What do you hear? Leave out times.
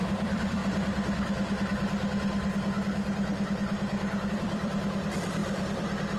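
Five Norfolk Southern diesel locomotives running light, without cars, passing close by. The lead GE Dash 9-44CW and the AC44C6M behind it make a steady, loud low engine drone that holds throughout.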